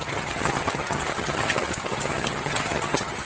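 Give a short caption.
Steady rain falling, with many separate drops ticking on hard surfaces.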